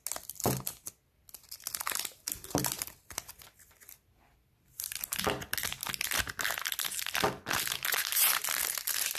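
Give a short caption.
Clear protective plastic film being picked at with a fingernail and peeled off a laptop power adapter's plastic case.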